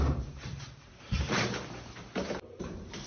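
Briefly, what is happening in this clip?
A run of door and window handling sounds: sudden knocks and bangs as a window and a metal flat door are opened and shut.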